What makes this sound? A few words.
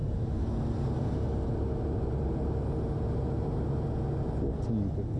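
truck engine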